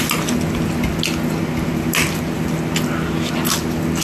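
Wet mouth smacks while chewing food: about five sharp clicks at uneven intervals, the loudest about two seconds in, over a low steady hum.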